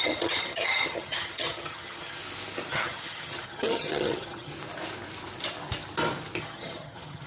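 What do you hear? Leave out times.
A wooden spatula stirring a simmering vegetable sauce in an aluminium wok, with irregular knocks and scrapes against the metal pan, some of them ringing briefly.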